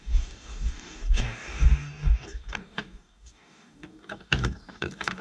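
Footsteps thudding up to a Zetor tractor, then a key clicking and rattling in the cab door lock near the end.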